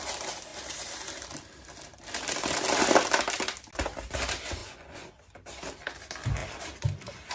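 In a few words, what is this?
crinkling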